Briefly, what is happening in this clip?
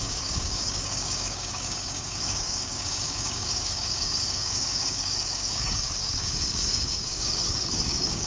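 Diesel engine of a 2002 International school bus idling steadily, heard close up at the open engine compartment.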